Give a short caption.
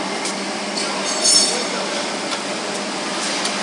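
C-frame rivetless riveting (clinching) machine: a steady hum while it runs, broken by three groups of two or three short, loud strokes as the punch presses clinch joints into the corners of a galvanized sheet-metal frame.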